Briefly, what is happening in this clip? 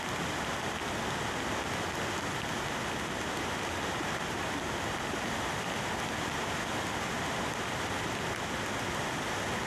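A flood-swollen river rushing in spate: a loud, steady noise of churning water that never breaks.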